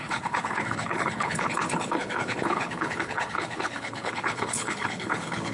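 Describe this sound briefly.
Bichon Frise panting quickly and rhythmically, out of breath from play.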